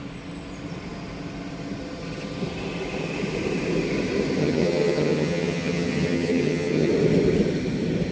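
Tram passing on its track: the rumble of wheels on rails builds up, peaks a little after the middle, and fades away near the end.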